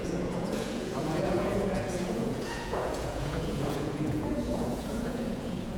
Soundscapes > Indoors
Some snippets of talking recorded in an art gallery in central London. lots of overlapping echoing voices, mostly indiscernible. Unprocessed sound, captured with a Zoom H6